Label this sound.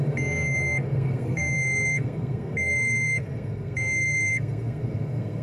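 seat belt chime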